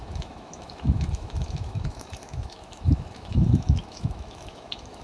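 Sliced onion and slit green chillies sizzling in hot vegetable oil in a kadai: a steady hiss with scattered small crackles and spits. A few dull low thuds come through, the loudest a little past the middle.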